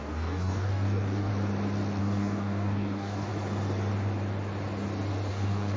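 Amphibious Combat Vehicle's diesel engine droning steadily as it heads out through the surf, over the wash of breaking waves. The engine note steps up about half a second in.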